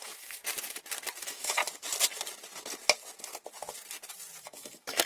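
Plastic cling film crinkling and crackling in quick, irregular bursts as it is stretched tight and pressed down over ramekins, with one sharper crack about three seconds in.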